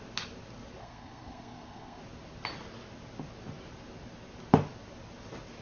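Glass mason jar being handled and set down on a countertop: a handful of light clinks and knocks, the loudest a single knock about four and a half seconds in.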